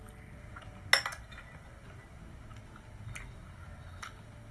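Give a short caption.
Metal spoon and fork clinking and scraping against plates and a bowl: a few separate sharp clinks.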